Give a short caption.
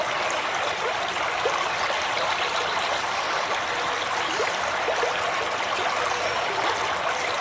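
Flowing water, rushing and babbling steadily with no rise and fall.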